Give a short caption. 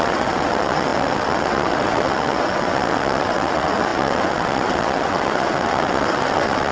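Sky Cruiser 2400 radio-controlled plane in flight: a steady rush of airflow with its motor and propeller running at an even cruise, heard from the camera mounted on the plane.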